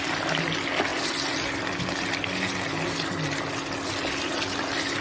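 Raw chicken pieces sizzling in hot oil in a nonstick kadai as a wooden spatula stirs them, with a few light scrapes and taps. A steady low hum runs underneath.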